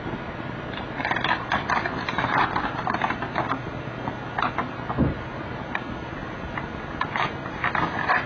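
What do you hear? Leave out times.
Aluminum foil crinkling faintly in short, scattered crackles as it is folded and pressed down by hand.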